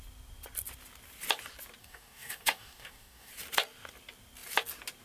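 Kitchen knife slicing a cucumber on a wooden chopping board: sharp knocks as the blade meets the board, about once a second, with a few fainter cuts before them.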